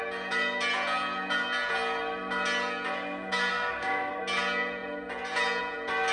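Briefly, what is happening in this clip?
Full peal of four church bells, post-war Oberascher bells weighing about 1.3 tonnes together, tuned g', b', d'', e'' and out of tune, all ringing at once.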